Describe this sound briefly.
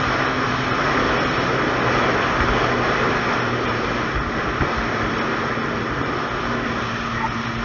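Ski-Doo Expedition 900 ACE snowmobile's Rotax three-cylinder four-stroke engine running at a steady cruise, with wind buffeting the microphone.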